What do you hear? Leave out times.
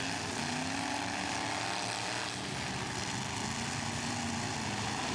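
Several demolition derby cars' engines running and revving together, loud and unbroken, their pitch rising and falling over and over as they accelerate and back off.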